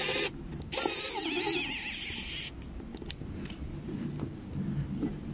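Small electric screwdriver driving screws into metal skull parts: a steady motor whine that stops under half a second in, then a second run of about two seconds with a wavering pitch. After it come faint clicks and rubbing of the metal parts being handled.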